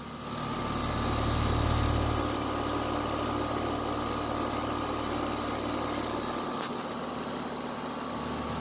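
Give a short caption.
Carrier central air-conditioner outdoor condensing unit running: a steady hum from the compressor and the top-discharge condenser fan.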